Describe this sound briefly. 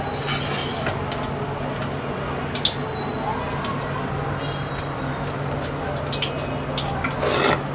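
Batter-coated stuffed green chillies deep-frying in hot oil in a metal kadai: steady sizzling with scattered crackles and pops, over a low steady hum.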